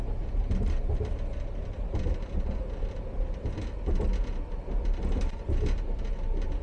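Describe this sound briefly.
Metro Vancouver Expo Line SkyTrain train running along the track: a steady low rumble with frequent irregular clicks and knocks and a faint steady hum.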